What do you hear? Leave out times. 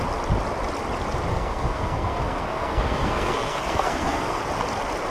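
Steady rushing of fast, choppy river water around a canoe running a rapid, heard from the canoe's bow close to the water.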